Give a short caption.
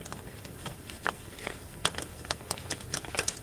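Light metallic clicks and ticks of small hand tools against a motorcycle CV carburetor's body while the small jet is worked out.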